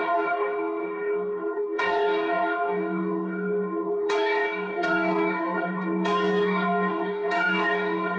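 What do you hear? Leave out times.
A ring of eight church bells, tenor 22 cwt in E flat, rung full circle in change ringing, heard from inside the bell chamber: a continuous, even stream of loud strikes over a sustained low hum, with the bell nearest the microphone the loudest.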